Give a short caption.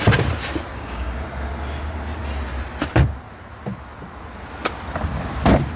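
Knocks and thumps from a Hyundai hatchback's boot being handled, its floor panel and trim moved around the under-floor storage tray.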